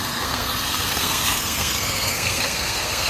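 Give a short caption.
Steady rain with tyres hissing on a wet road as vehicles drive past.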